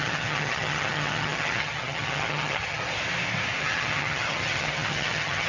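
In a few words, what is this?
frying chicken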